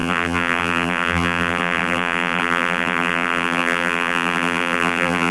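Steady hiss and low electrical hum of an old live-broadcast audio feed carrying dead air, with no voices.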